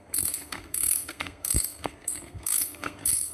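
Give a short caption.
Ratchet wrench with a 14 mm socket loosening a bicycle saddle clamp bolt.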